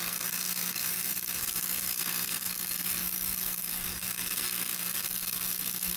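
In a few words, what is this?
welding arc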